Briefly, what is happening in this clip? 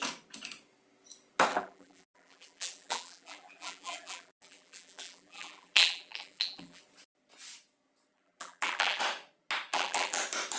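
Tools working on the cast-metal housing of an old chisel mortiser during disassembly.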